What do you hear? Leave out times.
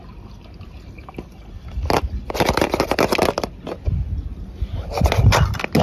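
Small rocks and gravel crunching and clattering as they are disturbed, in three spells of dense clicking.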